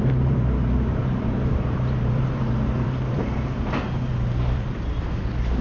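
A motor vehicle's engine running close by, a low steady hum that fades away about four seconds in, over street noise with a single click about two-thirds of the way through.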